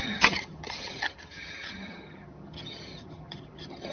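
Scissors snipping through patterned paper: a few short, sharp clicks, the loudest about half a second in, with faint rustling of the paper between.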